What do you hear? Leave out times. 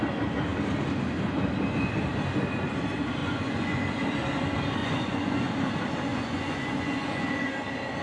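Intermodal freight train passing close by: double-stack container cars and trailer-carrying flatcars rolling past with a steady, loud rumble and clatter of steel wheels on rail. A thin high wheel squeal runs through it, stronger in places.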